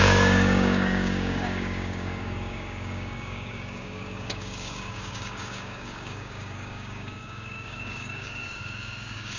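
A motor vehicle passes close by, loudest at the very start and fading away over the next three seconds or so. A low, steady hum with a few light clicks follows.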